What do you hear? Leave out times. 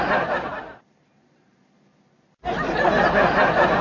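Laughter in two bursts that start and stop abruptly.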